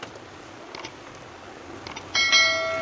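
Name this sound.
bell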